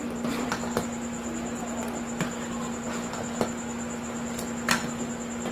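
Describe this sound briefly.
Metal spoon stirring a pot of dissolving gulaman (agar) mix, with scattered light clinks and scrapes of the spoon against the aluminium pot, over a steady faint hum.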